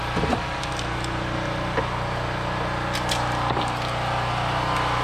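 An engine running steadily with an even hum, with a few light knocks, two close together about half a second in and a sharper one near three and a half seconds in.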